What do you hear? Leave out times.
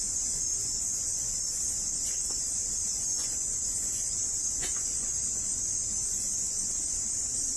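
Steady night chorus of crickets, a continuous high-pitched trill.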